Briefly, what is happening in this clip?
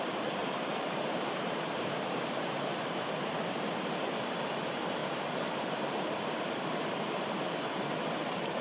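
Steady rush and babble of a rocky stream flowing in small cascades over boulders, an even, unbroken water sound.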